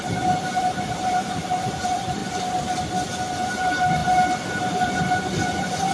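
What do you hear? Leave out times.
Outdoor tornado warning siren sounding one steady high tone that swells and fades, over heavy rain falling.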